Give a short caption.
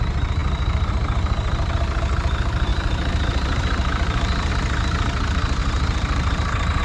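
Massey Ferguson 135 tractor engine idling steadily and evenly, like clockwork.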